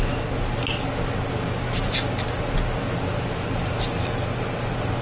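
Scattered light clicks and rustles of small quadcopter kit parts and their plastic bags being handled, over a steady low hum.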